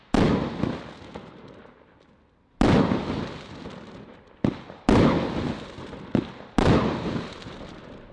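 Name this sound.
firework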